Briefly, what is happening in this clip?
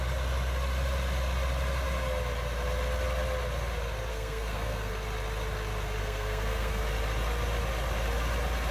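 Massey Ferguson 290 tractor's four-cylinder diesel engine running steadily while working a rotary tiller in dry soil, with a whine that drifts slightly in pitch.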